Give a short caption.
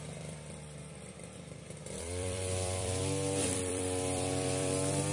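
Two-stroke petrol string trimmer (brush cutter) idling.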